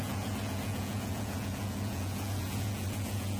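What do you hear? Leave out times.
Twin inboard gasoline engines of a 1978 Carver 28 cruiser running steadily under way.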